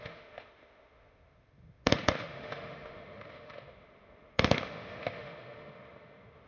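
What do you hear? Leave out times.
Fireworks display.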